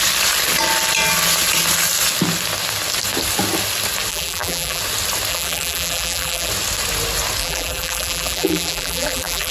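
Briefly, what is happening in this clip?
Chopped cabbage and onion sizzling in hot oil in a metal wok, with scattered clicks.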